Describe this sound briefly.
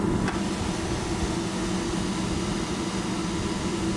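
Probat drum coffee roaster running during bean cooling: a steady blower noise with a low hum as the cooling tray draws air through the freshly roasted beans and the stirring arm turns them.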